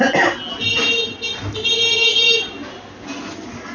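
A person coughing twice in quick succession, followed by a faint voiced sound for a second or two.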